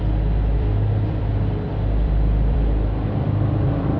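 Electric rack-railway train of the Gornergrat line crossing a viaduct: a steady low rumble with a faint hum, whose deepest part cuts off about four seconds in.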